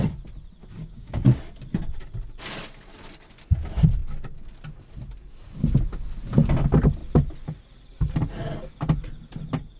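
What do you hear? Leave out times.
Insects trilling steadily outside, under irregular handling noise inside a small wooden cabin.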